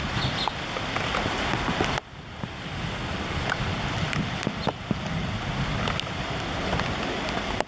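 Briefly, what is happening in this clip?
Distant, steady roar of a Boeing 737-800's CFM56 jet engines as the airliner climbs out after takeoff, mixed with wind noise.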